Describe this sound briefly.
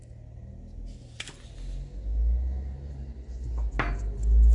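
Small metal tools and a watch movement being handled in a movement holder.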